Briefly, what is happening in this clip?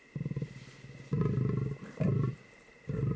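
Leopard and spotted hyena growling at each other over a kill.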